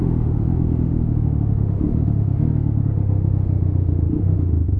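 Honda Grom's 125 cc single-cylinder engine running steadily as the bike rides along, heard up close from the rider's position.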